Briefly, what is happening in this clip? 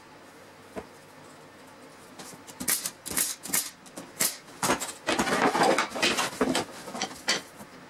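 Brad nailer firing a series of sharp snaps as it drives brads through wood strips into a plywood panel.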